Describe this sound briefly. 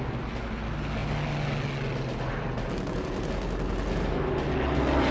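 Propeller-driven piston-engined fighter aircraft in flight, a loud steady engine drone that cuts in abruptly.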